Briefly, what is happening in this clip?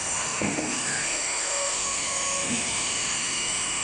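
Electric angle grinder grinding a steel I-beam: a steady high-pitched motor whine with the hiss of the disc on metal, the pitch shifting a little as the disc bears on the steel.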